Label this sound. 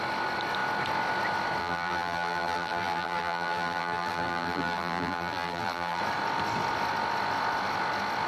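traffic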